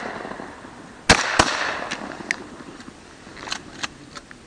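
Two shotgun shots in quick succession, about a third of a second apart, a little over a second in, their echo fading away after them. A few faint clicks follow.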